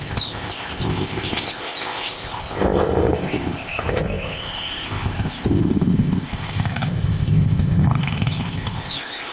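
Adolescent lions growling low and long in several drawn-out rumbles, loudest about two and a half seconds in and again through the second half, with small birds chirping in the background.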